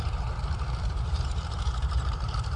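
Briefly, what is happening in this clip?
The twin Wright R-2600 radial engines of a North American B-25 Mitchell bomber running at taxi power as it rolls by, a steady deep rumble.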